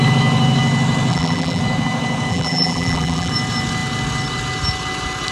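Level-crossing warning bells ringing steadily over the hum of the barrier drives lowering the red-and-white booms. The hum dies away about four and a half seconds in as the booms come to rest.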